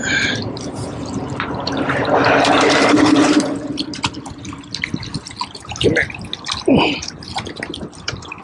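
Hooked striped bass thrashing and splashing at the surface beside a kayak, loudest about two and a half seconds in, then drips and small splashes.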